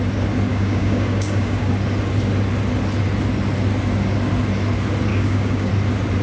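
Steady street traffic noise with a constant low hum underneath, and a faint high tick about one and a half seconds in.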